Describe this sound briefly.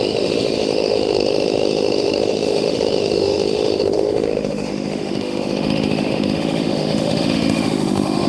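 Ported Stihl MS361 two-stroke chainsaw with a 24-inch bar and 33RS84 chain cutting through a big oak round at full throttle, its pitch sagging slightly under load a couple of times.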